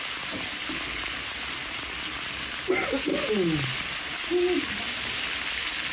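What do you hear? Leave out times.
Food sizzling as it fries in a karahi pan for Shinwari karahi, a steady loud sizzle.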